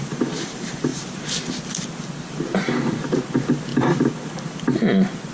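Gloved hands handling a plastic multi-colour ballpoint pen: soft rubbing and scattered small clicks of the pen's body and mechanism. About four and a half seconds in comes a brief, louder hum-like sound.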